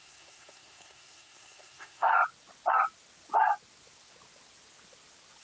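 A dog barks three times in quick succession, the barks a little over half a second apart, starting about one and a half seconds in.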